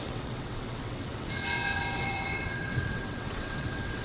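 A small altar bell rung, its bright ring starting suddenly about one and a half seconds in and fading over about a second, with a faint tone lingering.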